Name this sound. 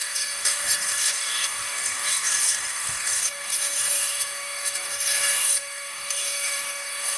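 power tool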